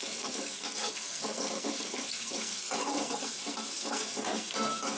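Sliced onions sizzling in a little oil in a metal kadhai, stirred with a flat metal spatula that scrapes and clicks against the pan. The onions are at the stage of just starting to brown.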